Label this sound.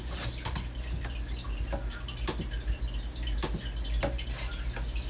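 clicks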